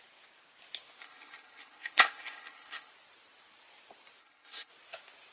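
A few faint, short clicks and ticks from fingers handling a small stiff paper leaflet, with the sharpest click a little after one and a half seconds in.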